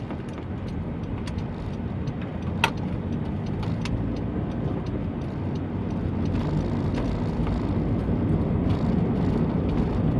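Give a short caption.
Car driving, heard from inside the cabin.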